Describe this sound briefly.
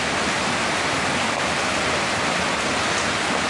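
Heavy rain falling steadily: an even hiss, with louder drops or drips tapping now and then.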